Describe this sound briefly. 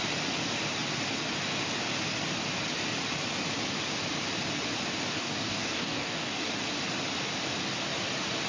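Textile machinery running, a steady dense hiss-like noise with no clear beat.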